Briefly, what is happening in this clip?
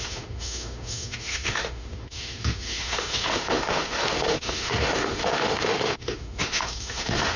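Chalk blocks crushed and crumbled by hand into loose powder, making a string of irregular crunches and soft powdery crumbling. A few crunches stand out as louder.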